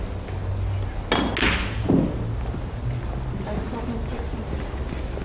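A single sharp click about one and a half seconds in, over low room hum and faint voices.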